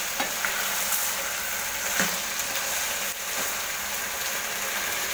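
Cubed brinjal with tomato and onion sizzling steadily in oil in a steel pan while being sautéed, with a few faint scrapes of a perforated steel ladle stirring it.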